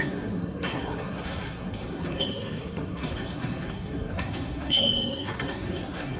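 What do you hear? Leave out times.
Gymnastics horizontal bar creaking and clicking under a swinging gymnast. Scattered short clicks, a few of them ringing briefly.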